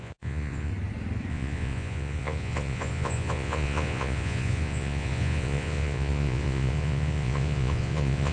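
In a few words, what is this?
cleaver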